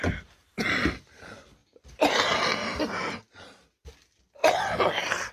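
A man coughing and clearing his throat several times, rough hacking bursts with short pauses between them.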